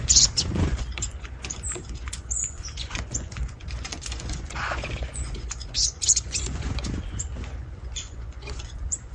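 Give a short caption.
Small birds at a hanging seed feeder: scattered short chirps and chip notes, wing flutters and light taps.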